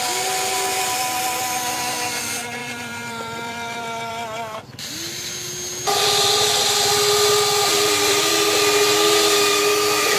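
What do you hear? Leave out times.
Small electric motors of a toy RC excavator whining as it drives its tracks and moves its arm.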